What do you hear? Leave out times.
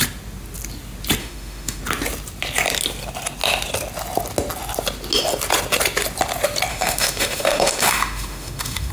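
Clear glitter slime being squeezed and peeled out of a thin plastic tub.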